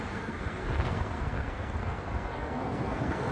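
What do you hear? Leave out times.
Steady city road traffic: cars and buses passing on a busy street, with a constant low rumble.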